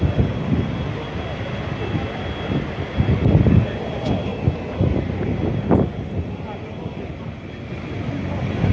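Steady engine and road noise from a moving vehicle, picked up by a phone microphone inside it, with a sharp knock about five and a half seconds in.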